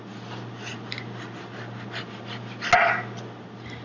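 Kitchen knife slicing through an orange on a wooden cutting board: faint, repeated small cutting sounds, with one sharp knock about three seconds in.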